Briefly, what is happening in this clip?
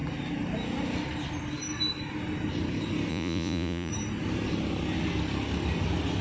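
Old 22 HP black stationary diesel engine with a large flywheel running steadily, a dense low mechanical chugging with a fast, even beat.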